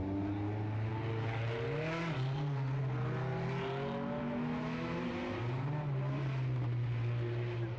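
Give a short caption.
A line of Ferrari sports cars, among them an F430, a Testarossa and a 458 Italia, driving past one after another, several engines running at once. Their notes rise in pitch as each car accelerates away.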